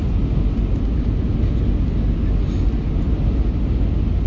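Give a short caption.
Steady, deep cabin noise of an Airbus A319 in flight: engine and airflow rumble heard from inside the passenger cabin.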